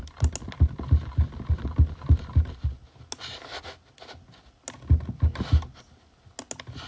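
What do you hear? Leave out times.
Fast typing and tapping on a computer keyboard, dull taps mixed with sharper clicks, in bursts with short pauses.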